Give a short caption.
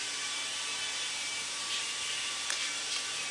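Hair dryer switched on.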